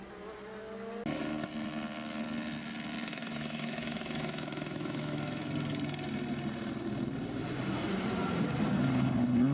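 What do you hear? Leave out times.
Fiat Punto Super 1600 rally car's 1.6-litre four-cylinder engine revving hard, its pitch climbing and dropping with each gear change as the car passes at speed.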